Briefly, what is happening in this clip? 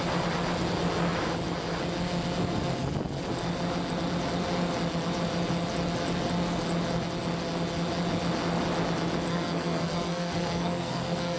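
Quadcopter's electric motors and propellers whirring steadily in flight, heard from the camera on the craft.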